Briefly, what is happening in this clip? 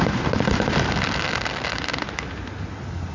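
Fireworks finale barrage.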